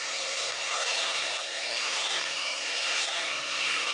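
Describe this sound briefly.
Large Husqvarna two-stroke chainsaw cutting through a big poplar trunk in a felling cut at full throttle.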